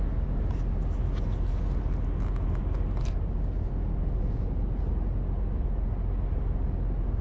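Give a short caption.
Mercedes-Benz Actros 1851 truck's straight-six diesel engine running steadily, mixed with road and cab noise.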